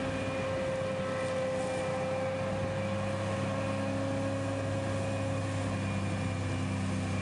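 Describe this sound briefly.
John Deere 8800i forage harvester chopping rye, its engine and machinery running steadily together with the engines of tractors hauling trailers alongside.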